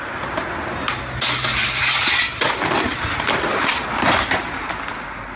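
Skateboard on pavement: a run of sharp clacks and slaps from the board's deck and wheels hitting the ground, over a low rumble. The loudest hit comes about four seconds in.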